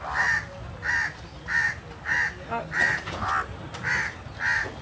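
House crows cawing in a steady run of short, even calls, about three every two seconds.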